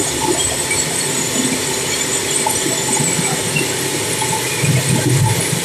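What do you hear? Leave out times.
Vertical steam engine running: a steady mechanical hum with hissing.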